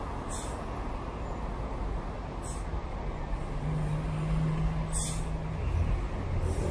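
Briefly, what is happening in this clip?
Heavy city traffic at a bus stop: buses and cars pass with a steady engine and tyre noise.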